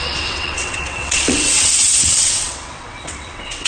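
Front door being opened and walked through: a latch click about a second in, then a soft hiss that swells and fades over about a second and a half.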